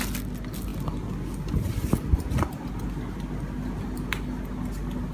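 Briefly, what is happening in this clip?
Clear plastic bag crinkling as a T-shirt is pulled out of it.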